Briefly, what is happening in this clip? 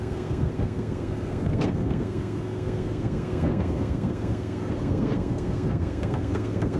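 Wind buffeting the microphone over the steady drone of a passenger boat's engine as the boat runs across open water, with occasional brief knocks and gusts.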